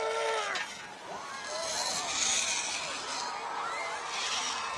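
A long held yell lasting about a second and a half, followed by a crowd of adults and children shouting and cheering.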